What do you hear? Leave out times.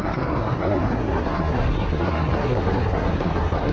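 Wind buffeting the microphone of a motorcycle at road speed, over the steady drone of its engine and tyres.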